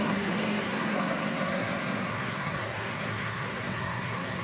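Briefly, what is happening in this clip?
Small engine of a balloon inflator fan running steadily at a constant pitch, blowing cold air into the hot-air balloon envelope.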